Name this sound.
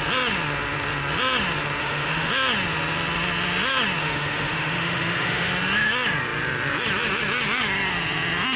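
nitro RC engine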